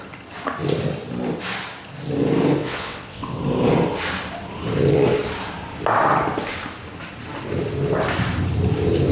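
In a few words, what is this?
dog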